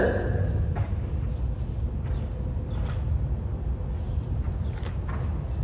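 Horse trotting on sand arena footing: faint, muffled hoofbeats over a low background hum.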